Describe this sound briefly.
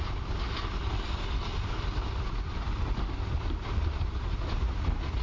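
Diesel engines of a BR green first-generation diesel multiple unit idling, a steady low hum.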